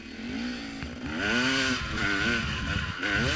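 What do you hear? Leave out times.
2014 KTM XC-W 250 two-stroke dirt bike engine revving up and down repeatedly while riding, with several hard pulls. A few sharp knocks from the bike over rough ground.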